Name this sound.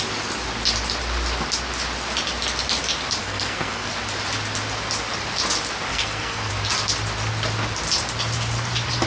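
rain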